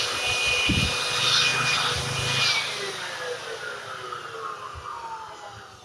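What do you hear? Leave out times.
Handheld electric air blower switched on, its motor whine rising quickly to a steady high pitch with a loud rush of air, blowing dust out of a speaker's magnet gap.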